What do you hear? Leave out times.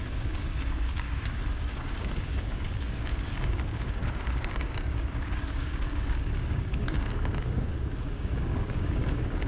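Wind buffeting the camera microphone and the rumble of a Scott Spark Comp mountain bike's tyres rolling fast over loose gravel on a descent, with a few sharp small ticks and clicks from stones and the bike.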